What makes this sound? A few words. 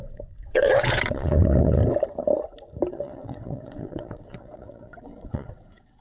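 water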